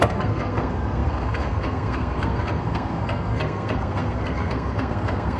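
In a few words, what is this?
ticking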